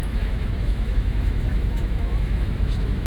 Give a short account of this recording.
Berlin Kladow, waiting for the public transport ferry to arrive, passengers leaving the boat, jetty ambience, (Sony PCM D50, OKM2)